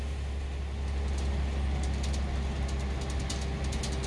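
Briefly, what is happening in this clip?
Scania N94UB bus's diesel engine running under way.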